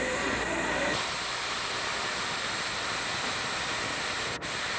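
Steam hissing from a miniature steam locomotive, a steady loud hiss. A low rumble beneath it stops about a second in, and the sound drops out for an instant near the end.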